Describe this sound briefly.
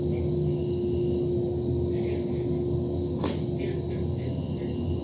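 Steady low hum of industrial machinery running, with a constant droning tone, under an unbroken high chorus of crickets.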